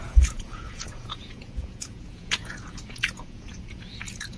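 Someone chewing a mouthful of siddu, a soft steamed stuffed wheat bun: faint, irregular mouth clicks and small smacks.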